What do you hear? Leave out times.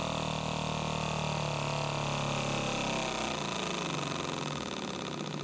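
Hand-built Graham TVR1A twin-cylinder vertical steam engine running on steam, with a steady hiss over its beat.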